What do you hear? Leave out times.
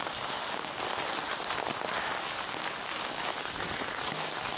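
Cannondale Trail 7 mountain bike's tyres rolling over a rough trail: a steady rushing noise dotted with irregular clicks and crackles.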